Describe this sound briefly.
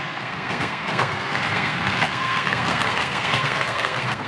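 OO gauge model goods train of short wagons running along the track: a steady rattle of small wheels on the rails, with frequent clicks as they pass over the rail joints.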